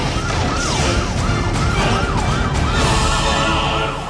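Emergency siren wailing in quick rise-and-fall sweeps about twice a second over a dense rumbling noise, the whole fading out near the end.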